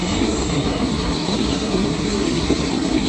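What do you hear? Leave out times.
The Boeing 747-400 LCF Dreamlifter's Pratt & Whitney turbofan engines running steadily on the ground, a constant low-heavy noise with no change in pitch.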